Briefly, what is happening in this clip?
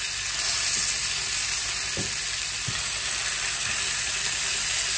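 Chicken pieces sizzling in butter in a frying pan, a steady hiss.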